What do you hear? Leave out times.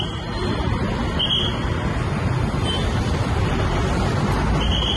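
City street traffic: a steady low road rumble with several short, high-pitched vehicle horn toots.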